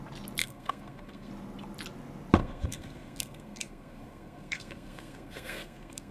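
Close-up mouth sounds of biting into and chewing a toasted ham sandwich, with scattered small crunchy clicks and one louder knock about two and a half seconds in.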